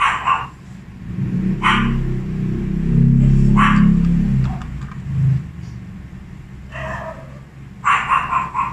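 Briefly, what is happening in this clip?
A dog barking in short bursts, often in twos or threes, about fifteen times.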